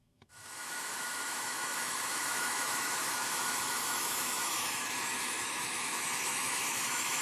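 Handheld hair dryer switched on with a click about half a second in, blowing steadily, then cut off just before the end. It is warming the adhesive under a broken iPhone 11 camera glass to loosen it.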